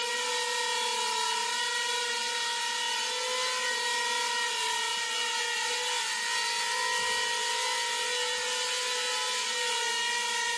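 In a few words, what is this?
drone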